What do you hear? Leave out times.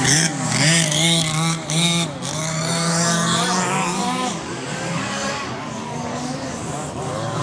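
Several radio-controlled 2WD Baja buggies racing, their small petrol engines revving up and down over one another as they accelerate and brake around the track.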